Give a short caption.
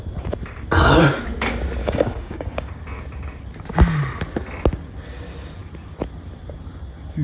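A man's pained, hard breathing and a cough-like burst as he reacts to the burn of an extremely spicy chip, with a few sharp knocks.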